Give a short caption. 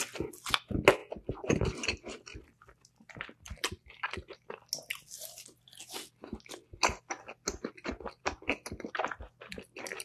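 Close-miked eating of spicy chicken: crisp bites and crunching with wet chewing, in quick irregular crackles.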